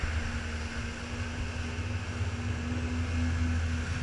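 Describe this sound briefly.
Jet ski engine running at speed over a steady rush of water spray.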